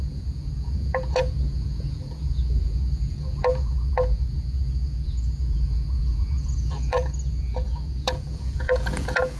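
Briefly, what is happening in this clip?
A neck bell on a grazing water buffalo clanking at irregular intervals, each stroke a short hollow ring. Under it runs a steady high-pitched insect drone and low wind rumble.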